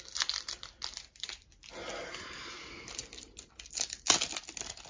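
Foil wrapper of a 1991 Pro Set golf card pack crinkling and tearing as it is twisted and ripped open by hand. The crackling is sparse at first and gets busier and louder from about three seconds in.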